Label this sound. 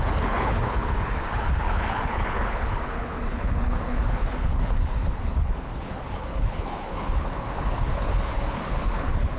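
tram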